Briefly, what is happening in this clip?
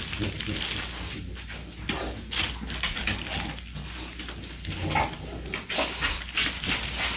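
Scattered faint rustling and clicking, with a few soft dog sounds from a Siberian husky.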